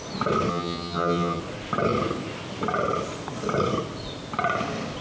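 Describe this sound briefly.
Fallow deer buck groaning in the rut.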